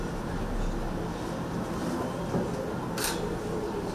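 Steady low indoor room noise with no clear event, and a brief soft hiss about three seconds in.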